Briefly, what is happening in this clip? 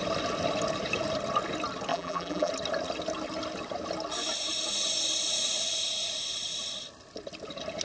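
Scuba diver breathing through a regulator underwater.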